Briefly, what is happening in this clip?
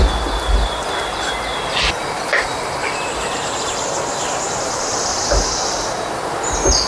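Metal muffin tin knocking and clinking as it is handled and set down on a wooden cutting board.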